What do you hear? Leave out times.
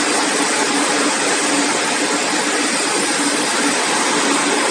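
MISSILECNC M5S flatbed CNC cutter with an oscillating knife running while it cuts shapes from a sheet. A steady, even, blower-like noise with a faint low hum that holds without a break.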